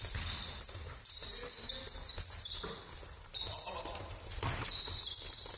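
Basketball game sound: sneakers squeaking repeatedly on the court floor, the ball thumping as it is dribbled, and players calling out now and then.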